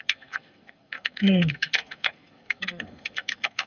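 Typing on a computer keyboard: a fast, uneven run of key clicks.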